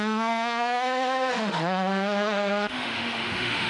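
Rally car engine at full throttle, its pitch climbing, dipping briefly for a gear change less than two seconds in and climbing again. Near three seconds it cuts abruptly to another rally car's engine holding a steadier high pitch.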